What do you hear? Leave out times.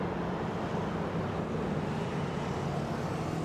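Alouette II light helicopter, gas-turbine powered, running at takeoff power as it lifts off and climbs away: a steady mix of rotor and turbine noise.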